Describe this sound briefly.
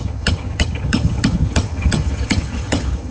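Tent peg being hammered into the ground.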